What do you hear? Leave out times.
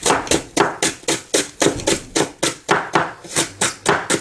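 Kitchen knife rapidly slicing a Japanese long green onion on a wooden cutting board.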